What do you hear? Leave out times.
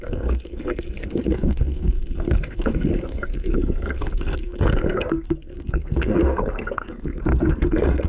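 River water sloshing and gurgling around a camera held underwater, muffled and bubbling, with many irregular knocks and thumps.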